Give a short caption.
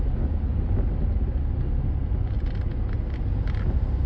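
A car driving, heard from inside the cabin: a steady low rumble of road and engine noise.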